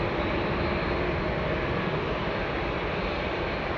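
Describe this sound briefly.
Boeing 787-8 Dreamliner's GEnx-1B turbofan engines running as the airliner taxis: a steady, loud jet rumble and hiss with a faint high fan whine.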